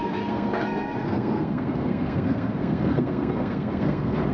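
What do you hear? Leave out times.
Freight train of flatcars rolling past at close range.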